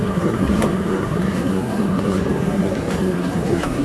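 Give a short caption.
Steady low hum inside a TGV inOui passenger car, with a faint steady high tone and scattered light clicks and knocks.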